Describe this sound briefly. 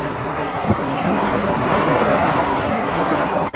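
Fast-flowing muddy river rushing and churning, with waves breaking against the bank: a steady, even rush of water.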